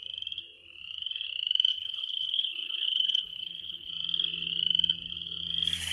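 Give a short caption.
A chorus of spring peepers.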